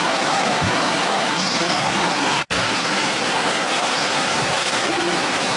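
Steady outdoor background hiss with a few faint bird chirps. The sound cuts out for an instant about halfway through.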